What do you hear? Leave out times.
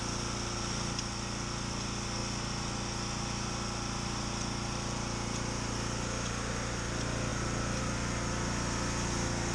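Pressure washer running steadily at a constant pitch, driving water through a homemade steel conduit water-jet soil probe, with the hiss of water spraying from the pipe's top fitting.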